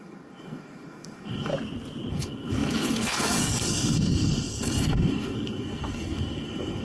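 A spinning rod being cast, a sharp swish about three seconds in, then the spinning reel being cranked on the retrieve, with a thin steady whine. Low knocks and rumble of handling in an aluminium canoe run underneath.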